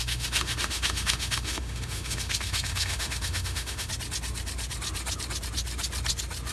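Paper towel rubbing polish off a plated metal car-audio distribution block: faint, quick, repeated wiping strokes.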